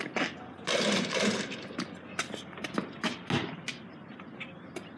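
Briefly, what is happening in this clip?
A basketball bouncing on a concrete driveway and striking the hoop, in single thuds at irregular intervals.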